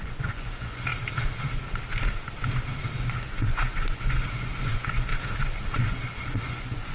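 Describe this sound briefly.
Mountain bike riding over a rough dirt trail.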